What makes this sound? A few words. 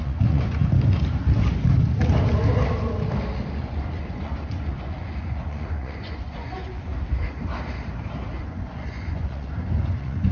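horse hooves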